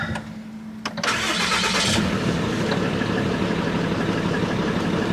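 Ram 3500's 6.7 Cummins turbodiesel inline-six, heard from inside the cab, cranks for about a second starting about a second in, then catches and settles into a steady idle. It sounds normal, with no exhaust leak, on a freshly refitted exhaust manifold.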